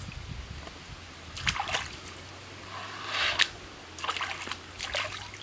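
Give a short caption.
Cucumbers being rubbed and rinsed by hand in shallow stream water.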